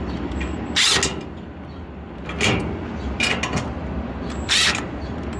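Cordless impact driver run in short bursts, tightening a nut on a bolt: a loud burst about half a second in and another near the end, with smaller blips between.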